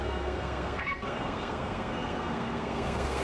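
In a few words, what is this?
tractor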